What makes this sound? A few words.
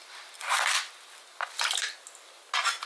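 knife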